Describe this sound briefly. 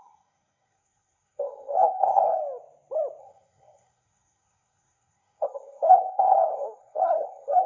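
Spotted dove (tekukur) cooing.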